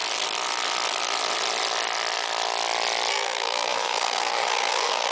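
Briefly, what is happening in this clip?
Small petrol engines of mini bikes running and revving, their pitch rising and falling as the throttle opens and closes.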